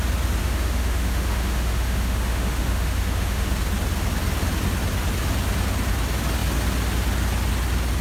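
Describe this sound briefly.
Oilfield drilling-mud shale shaker running: a loud, steady machine noise with a low hum while mud and cuttings work across the vibrating screen.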